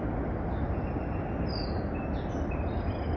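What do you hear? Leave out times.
Small birds calling.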